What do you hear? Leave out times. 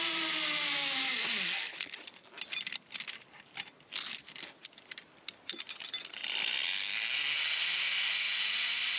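Zipline trolley pulley rolling along a steel cable.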